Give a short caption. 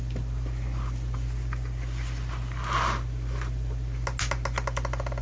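Small clicks, scrapes and taps of hand tools and plastic and metal tablet parts as the circuit board is worked loose.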